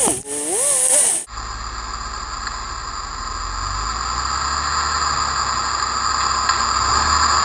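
Rock-crawling off-road truck's engine running at low revs as it climbs over boulders: a steady low rumble that swells a little midway, with one sharp click about six and a half seconds in.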